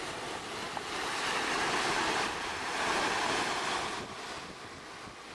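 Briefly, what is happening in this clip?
Small waves breaking and washing up on a sandy shore.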